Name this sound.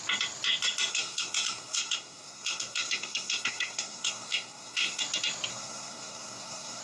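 container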